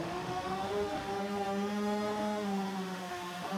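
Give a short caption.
Small petrol power saw running continuously under varying load.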